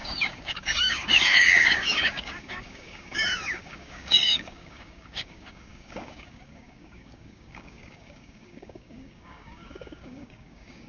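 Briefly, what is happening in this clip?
A flock of gulls calling over open water.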